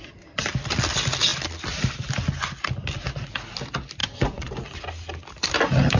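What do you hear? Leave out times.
Clear plastic packaging bag crinkling and rustling as it is handled, with scattered short taps and clicks.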